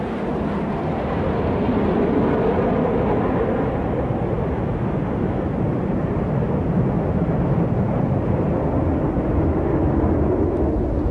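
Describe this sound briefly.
Airplane engine noise, steady and rushing.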